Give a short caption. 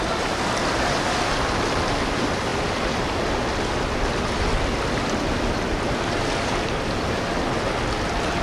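Steady rushing noise of moving water and wind, without a distinct engine note.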